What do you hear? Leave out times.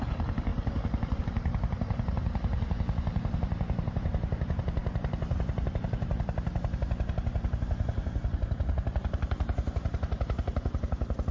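Bell UH-1 "Huey" helicopter flying low.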